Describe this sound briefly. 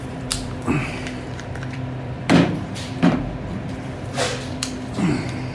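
Plastic Chubby Gorilla dropper bottles and their caps being handled and set down on a tray: about ten irregular clacks.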